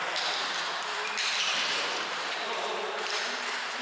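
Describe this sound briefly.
Table tennis balls being hit and bouncing on tables around a large hall, with voices in the background.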